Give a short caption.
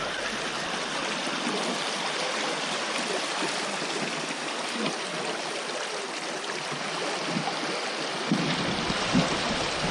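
Shallow river riffle, water rushing steadily over stones and rocks.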